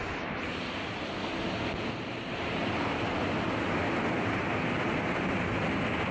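Ocean surf breaking on a sandy beach, a steady rushing wash, with wind buffeting the microphone.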